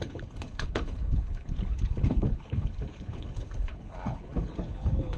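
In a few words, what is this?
wind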